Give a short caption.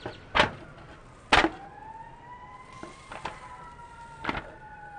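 Several sirens wailing at once, their slow rising and falling tones overlapping throughout. A few gusts of wind rumble on the microphone, and a handful of sharp metal clanks come as pork chops are lifted off the smoker's grates.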